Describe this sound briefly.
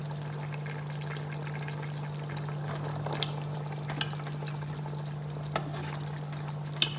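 A pot of mutton and potato shorba simmering with a soft bubbling, under a steady low hum. A spoon clicks against the pot a few times, spaced out, as the potatoes are checked for softness.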